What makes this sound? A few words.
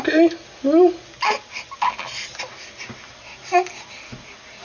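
baby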